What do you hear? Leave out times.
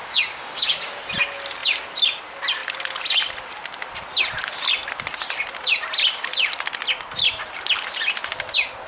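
A small bird chirping over and over.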